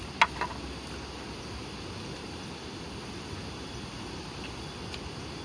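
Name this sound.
food handling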